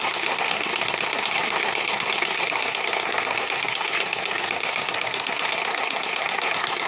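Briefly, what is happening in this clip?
Model steam engines running, a Stuart D10 twin-cylinder engine and a Stuart beam engine, giving a fast, even clatter over a steady hiss.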